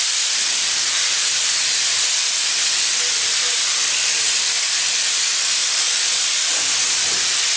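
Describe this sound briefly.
Gravity-feed paint spray gun hissing steadily as it sprays paint.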